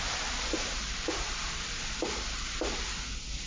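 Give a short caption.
Dry-erase marker writing on a whiteboard: a handful of short, separate squeaks of the marker tip over a steady hiss of room noise.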